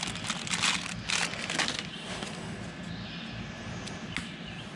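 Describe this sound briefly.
Packaging crinkling and tearing by hand as a tire plug kit is unwrapped and the plug strips pulled out, in two spells of crackling with a quieter stretch between.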